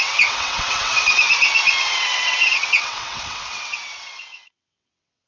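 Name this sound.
electric drill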